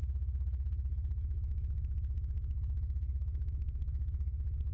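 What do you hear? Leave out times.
Scooter engine idling while stopped, a steady low rumble, with the surrounding traffic.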